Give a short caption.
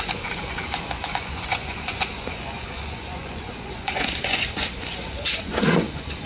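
Scattered light clicks and clinks of cooking utensils against a pot and bowls.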